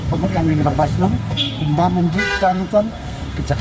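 A man talking against street traffic, with a brief vehicle horn toot about halfway through.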